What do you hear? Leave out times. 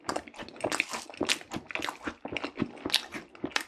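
Close-miked biting and chewing of a cream-cheese-filled macaron: a rapid, dense run of crackly clicks.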